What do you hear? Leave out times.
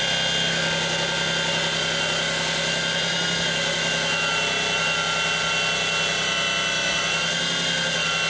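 Slow-speed, water-cooled stainless-steel cutoff saw with a fine cutting disc running under load through stainless steel, a steady high whine.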